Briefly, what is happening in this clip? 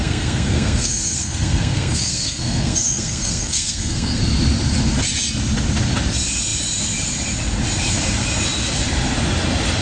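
Double-stack intermodal well cars rolling past: a steady low rumble of steel wheels on rail.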